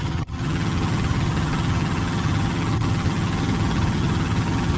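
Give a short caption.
Engine of a motorised wooden river boat running steadily underway, a dense low drone with evenly spaced harmonics.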